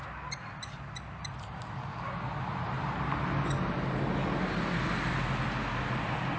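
Road traffic noise: a steady rumble with a low engine hum that swells louder through the middle.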